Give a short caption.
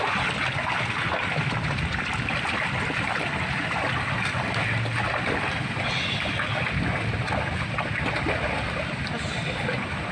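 Water buffalo hooves and a wooden plough dragged through a flooded, muddy rice paddy: irregular wet splashes and sloshing over a steady watery hiss.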